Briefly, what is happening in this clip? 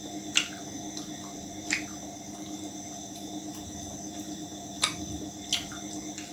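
A person chewing and eating roti with chicken curry by hand: irregular wet mouth smacks and sharp clicks.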